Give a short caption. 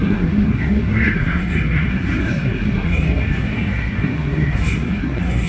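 Kinki Sharyo SLRV light-rail car running along the track, heard from inside the car: a steady low rumble of wheels on rail.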